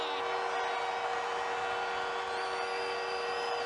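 Arena goal horn blaring a steady, held chord over a cheering crowd, sounded for a home-team goal. A high, thin whistle joins in about two and a half seconds in.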